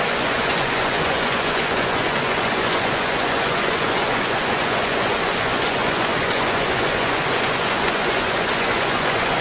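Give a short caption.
Steady rain falling on a garden koi pond and the plants and decking around it, with the odd single drop landing close and standing out as a sharp tick.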